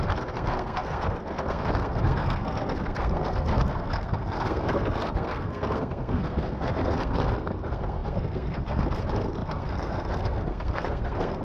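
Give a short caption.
Steady rushing noise with a constant crackle, from wind buffeting the microphone and water rushing along the hulls of a Taipan 5.7 beach catamaran under sail.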